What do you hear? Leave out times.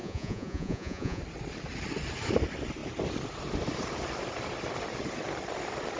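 Wind buffeting the microphone in uneven gusts over the steady wash of surf breaking on a sandy beach.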